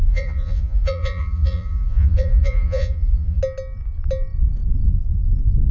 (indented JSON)
{
  "title": "loading... - Hrose in the mountain",
  "date": "2021-05-23 14:32:00",
  "description": "A horse with a bell on its neck is eating grass up in the Balkan mountain while some flies keep it company. Recorded with a Zoom H6 with the X/Z microphone.",
  "latitude": "42.95",
  "longitude": "24.28",
  "altitude": "1171",
  "timezone": "Europe/Sofia"
}